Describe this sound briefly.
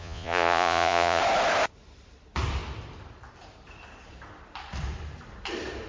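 Celluloid-type table tennis ball clicking off bats and table in quick rallies.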